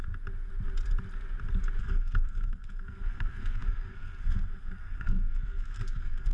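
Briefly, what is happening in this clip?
Mountain bike descending a rough dirt trail, heard from a helmet-mounted camera: a steady wind rumble on the microphone, with constant rattling and knocks from the bike and tyres over bumps.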